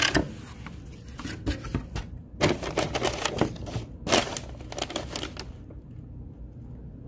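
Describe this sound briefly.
Cardboard shipping box being opened by hand.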